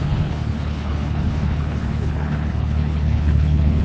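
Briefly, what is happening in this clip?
Engines of a passing party fishing boat droning steadily at cruising speed, over wind and water noise.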